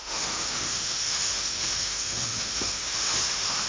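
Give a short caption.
Chunks of meat sizzling steadily in a large stainless steel pan, with the occasional scrape of a metal spatula as they are stirred.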